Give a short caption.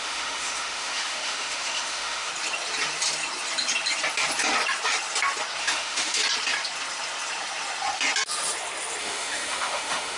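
Plastic-wrapped paper flag bunting being handled and unpacked: a steady crinkling rustle broken by many small clicks and knocks.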